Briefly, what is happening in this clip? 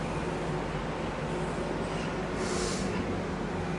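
Vertical CNC milling machine's spindle turning at about 2,750 RPM while drilling a mahogany block: a steady whir and hiss with a low hum.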